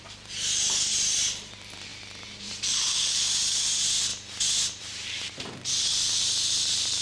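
Air hissing through the neck of a toy balloon in four separate spurts, the last one long and steady.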